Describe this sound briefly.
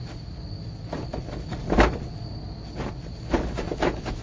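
Night ambience of a steady, high cricket drone, with a few short soft knocks and rustles over it.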